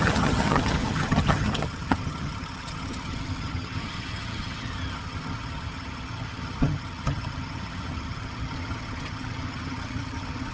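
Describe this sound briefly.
Land Rover Discovery 4 on the move, a dense crackling and crunching under the tyres over rough frozen ground.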